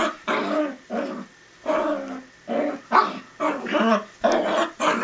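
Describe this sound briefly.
Small dogs at play, barking and growling in a quick, irregular run of short loud bursts.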